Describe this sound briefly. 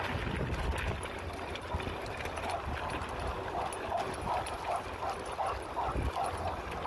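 A bike rolling over a gravel and dirt path, with wind on the microphone and scattered clicks and rattles.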